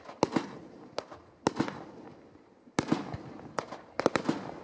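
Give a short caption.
Aerial fireworks display: shells bursting with sharp bangs, each trailing off in echo.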